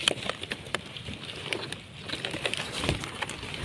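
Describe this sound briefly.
Stiff pineapple leaves rustling and crackling against each other and a hand, with scattered sharp clicks, as the hand grips and pulls at the fruit's thick stalk.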